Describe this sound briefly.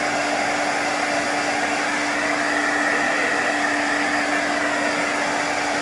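Handheld heat tool running steadily, its fan blowing hot air to dry a fresh coat of black paint on a wooden board.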